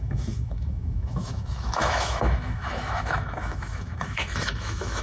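A paper picture book being lowered and its pages handled and turned: a sharp tap about one and a half seconds in, a softer knock just after, paper rustling, and another tap near the end.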